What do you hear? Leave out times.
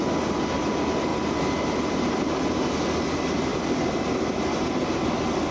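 Aircraft turbine engines running loud and steady, with a high whine that rises slowly in pitch.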